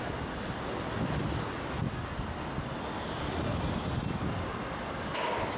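Steady outdoor city noise of distant traffic and wind on the microphone, with one sharp knock about five seconds in.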